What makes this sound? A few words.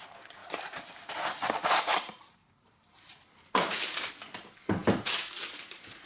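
angle grinder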